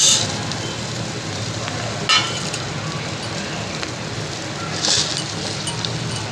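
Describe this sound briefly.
Instant noodles bubbling in a steel pot of boiling water.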